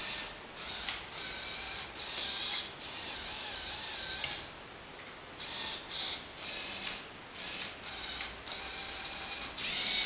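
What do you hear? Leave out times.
Lego Technic Power Functions electric motors whirring through plastic gears. They are switched on and off in many short bursts.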